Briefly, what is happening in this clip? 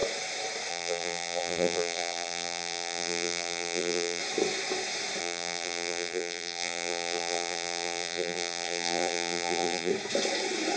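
Tap running steadily into a bathroom sink, with irregular splashing as water is scooped up by hand to rinse the face.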